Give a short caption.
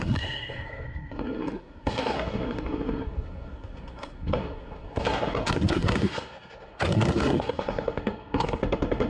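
Rapid gunfire from a firearm on a shooting range, fired in short bursts of several quick shots each, more than a dozen bursts with brief pauses between them.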